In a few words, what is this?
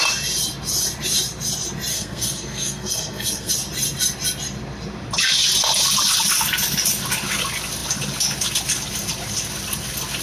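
frying egg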